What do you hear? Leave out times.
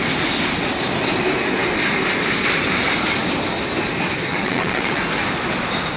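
Container freight wagons rolling past on the track, a steady loud rush of wheels on rail.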